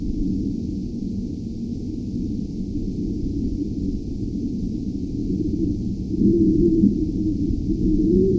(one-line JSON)
{"title": "Cardon Central, Región de Magallanes y de la Antártica Chilena, Chile - storm log - Corre Tabas hilltop", "date": "2019-03-11 14:02:00", "description": "Corre Tabas hilltop, wind SW 35 km/h\nOne hour hike south from the end of the road-construction. Since August 2011 the Chilean Army is building a road south from the Azopardo River to Yendegaia Bay, which will provide the first road access to the Chilean section of the Beagle Channel.", "latitude": "-54.62", "longitude": "-68.73", "altitude": "751", "timezone": "America/Punta_Arenas"}